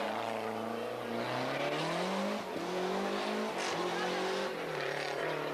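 Rally car accelerating hard past and away. Its engine note climbs, drops sharply at an upshift about two and a half seconds in, climbs again, then shifts once more and holds steady near the end.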